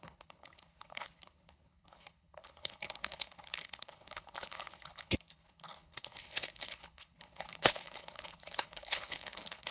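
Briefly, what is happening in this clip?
Cardboard and plastic packaging being handled, rustling and tearing in irregular bursts with sharp clicks as a keyboard is unpacked from its box.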